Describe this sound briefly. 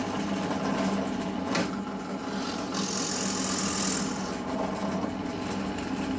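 Bench drill press motor running with a steady hum while its bit bores holes through a merbau hardwood upright.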